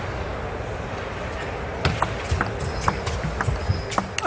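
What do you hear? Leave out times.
Loud arena noise cuts off abruptly shortly in, leaving steady indoor arena ambience.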